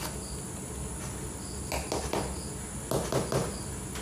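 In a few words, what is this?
hand tapping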